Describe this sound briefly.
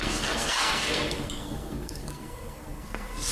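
Chalk scratching on a chalkboard as a word is written in a run of short, quick strokes.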